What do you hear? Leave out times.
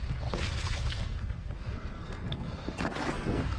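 Wind rumbling on the microphone on a fishing kayak at sea.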